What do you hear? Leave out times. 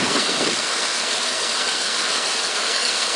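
Dodge Ram 1500's 318 (5.2-litre) Magnum V8 idling steadily under the open hood, on a newly fitted lower intake plenum. After a suspected exhaust or vacuum leak, it sounds better now.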